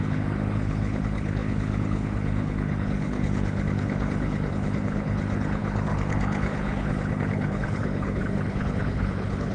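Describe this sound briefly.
Antique farm tractor engines running steadily under plowing load, John Deere two-cylinder tractors passing close.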